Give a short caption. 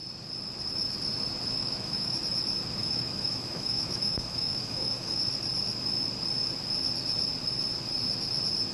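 Chorus of autumn crickets singing at night.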